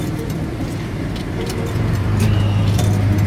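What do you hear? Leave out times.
Coins being fed into a car-wash payment machine: a scatter of small clicks and clinks at the coin slot, over the low steady hum of the car's idling engine.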